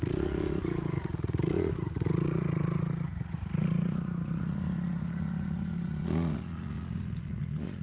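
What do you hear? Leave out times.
Dirt bike engine running, its pitch rising and falling as it is revved.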